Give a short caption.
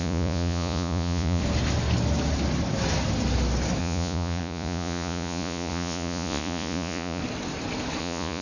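Passenger ferry's engine and propellers working under load as the boat berths alongside a pontoon, churning the water, with wind buffeting the microphone.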